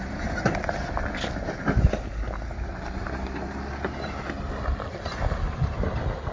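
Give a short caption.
Jeep Wrangler engine running at low speed under load as it crawls up a rocky slope.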